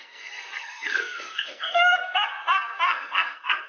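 Several people laughing hard, led by a high, rapid laugh that breaks into quick repeated bursts from about two seconds in.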